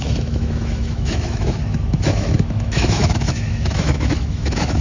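Footsteps crunching on snowy gravel with handling rustle, short irregular crunches several times a second, over a steady low rumble with a constant hum.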